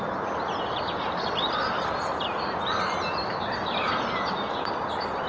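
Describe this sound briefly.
Outdoor ambience of small birds chirping over a steady background hiss.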